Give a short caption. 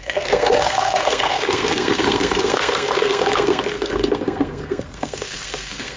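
A soft grout sponge lathered with dish soap being squeezed and kneaded by hand in a basin of soapy water: wet squelching and sloshing with foam, coming in surges with a couple of brief lulls.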